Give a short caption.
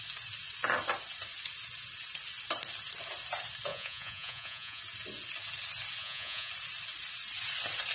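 Diced onions dropped into hot bacon fat in a frying pan, sizzling. A utensil stirs and knocks against the pan now and then.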